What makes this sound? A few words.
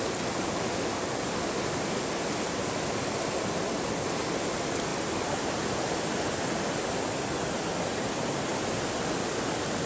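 water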